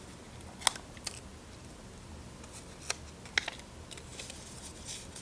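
A few faint, sharp clicks and taps from hands handling small pieces of protective tape and their backing sheet on a desk, over a faint low hum.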